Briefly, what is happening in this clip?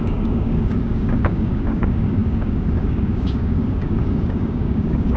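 Steady low rumble of airliner cabin noise, even throughout.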